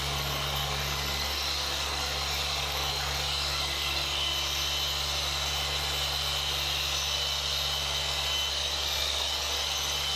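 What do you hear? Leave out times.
Rupes Bigfoot random-orbital machine polisher running steadily, its pad working fine finishing polish into car paint during the refining polishing stage. The motor gives a continuous whir whose low hum changes a few times as it moves across the panel.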